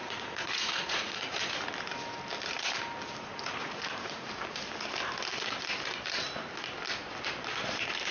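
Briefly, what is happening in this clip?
Plastic drink-powder sachet crinkling as it is handled and snipped open with scissors, a run of scattered crackles and rustles.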